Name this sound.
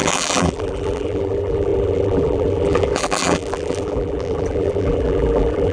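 welding arc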